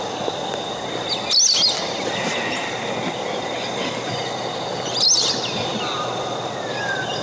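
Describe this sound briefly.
Rural outdoor ambience.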